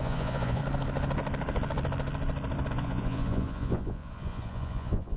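Small piston helicopter landing, its rotor chopping with a fast regular beat over a steady engine hum. The hum drops away about four seconds in, leaving an irregular low rumble.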